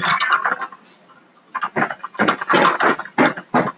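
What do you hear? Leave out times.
Handling noise: a run of irregular clicks, taps and rustles, with fabric brushing close to the microphone.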